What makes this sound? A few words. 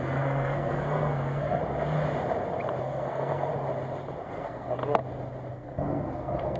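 car engine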